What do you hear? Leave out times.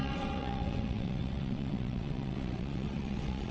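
A passenger train passing over a level crossing, its wheels and coaches rumbling and clattering, with some wheel squeal.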